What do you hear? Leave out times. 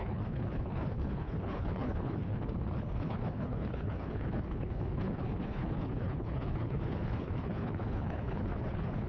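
Heavy wind buffeting on the microphone of a motorcycle ridden at highway speed, with its engine running steadily underneath.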